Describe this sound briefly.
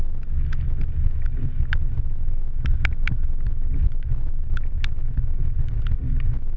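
Vehicle driving on a rough dirt road, picked up by a camera mounted outside it: a steady, loud low rumble of wind and road noise, with scattered sharp clicks.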